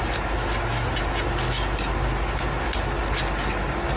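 Card-stock pages of a scrapbook base being flipped and pressed by hand, giving a few short clicks and taps of paper over a steady low hum.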